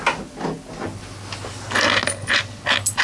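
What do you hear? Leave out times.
Coins clinking and jingling in a quick run of sharp metallic clinks.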